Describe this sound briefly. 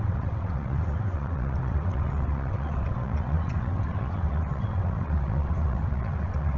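A cat and her kittens eating from food dishes, with faint, irregular clicks of chewing and lapping over a steady low rumble.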